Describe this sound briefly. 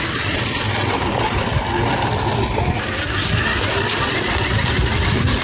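Toy RC rock crawler driving, its small electric drive motors and gears whirring, with its tyres working over the rooftop concrete.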